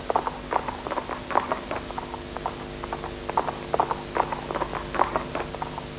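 Galloping hoofbeats in a chase: a quick, uneven clip-clop of knocks, a few a second, over a faint steady hum.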